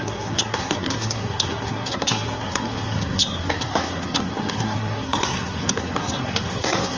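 Tennis rally on a hard court: sharp, irregular pops of the ball being struck by racquets and bouncing, with a steady low hum underneath.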